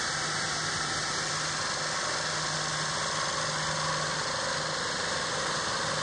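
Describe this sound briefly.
Hempel CNC wood lathe running, its fixed gouge cutting a spinning wooden spindle with a steady noise of motor and cut.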